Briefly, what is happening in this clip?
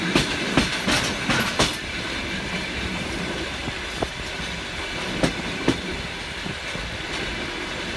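Passenger train wheels running on the track: a steady rumble with irregular clicks and clacks over the rail joints.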